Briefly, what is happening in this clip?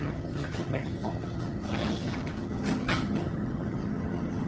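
Whirlpool dishwasher running a rinse: a steady pump and motor hum with water spraying inside the tub and scattered short clicks.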